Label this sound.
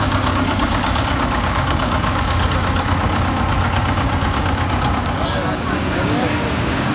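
tractor engine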